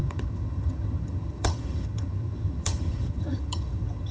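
Sharp plastic clicks from an L.O.L. Surprise ball being handled and opened at its zipper tab: two distinct clicks about a second and a quarter apart, with a few fainter ticks between.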